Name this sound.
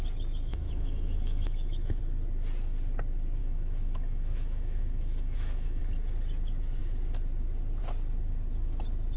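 rumble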